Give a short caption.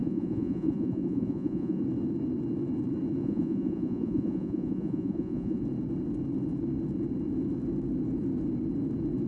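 Steady in-flight cabin noise of a Boeing 737-800 heard from a window seat: an even, unbroken rumble of engine and airflow, strongest in the low-mid range, with a faint high steady tone.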